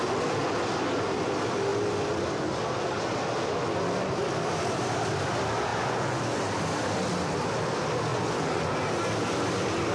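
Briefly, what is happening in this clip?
A pack of crate-engine dirt late model race cars running laps on a dirt oval: a steady, unbroken engine drone with no single car standing out.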